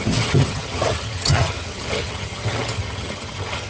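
Wooden spoon stirring rice and vegetables in a hot frying pan, with a few soft knocks and scrapes against the pan over a faint sizzle.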